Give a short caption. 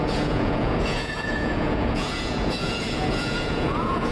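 A WAP-1 electric locomotive and its passenger coaches moving off past the platform: a steady rumble of wheels and running gear, with high wheel squeals that slide in pitch and scattered clicks from the wheels on the track.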